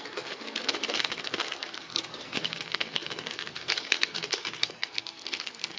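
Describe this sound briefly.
Plastic bag crinkling and rustling as flour is shaken out of it into a bowl.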